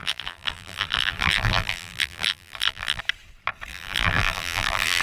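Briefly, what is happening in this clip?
Skis sliding and turning on snow.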